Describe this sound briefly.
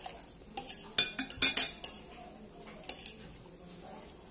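Tableware clinking and scraping while people eat: dishes and utensils knocking against each other in scattered sharp clinks.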